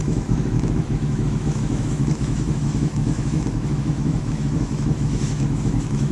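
Domestic tabby cat purring steadily at close range, a low continuous purr, with faint rustles of fur and fleece blanket under a stroking hand.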